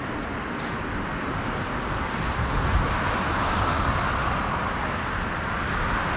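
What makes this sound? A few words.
jet engine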